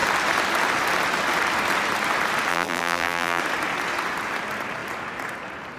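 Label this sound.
crowd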